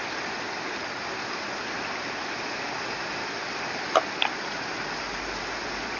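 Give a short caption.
Fast-flowing rocky river rapids rushing steadily.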